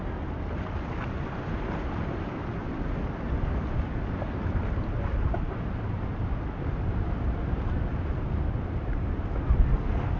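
A boat's outboard engines running through choppy water, under steady wind buffeting the microphone and the wash of breaking waves.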